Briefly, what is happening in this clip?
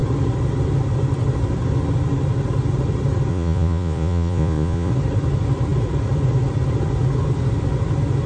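Gas furnace firing with its row of burners lit: a steady roar from the flames and the draft inducer motor.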